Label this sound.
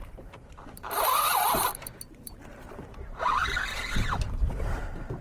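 fishing reel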